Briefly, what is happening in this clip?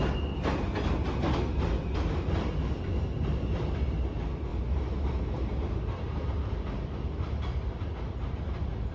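Elevated New York City subway train pulling out of the station.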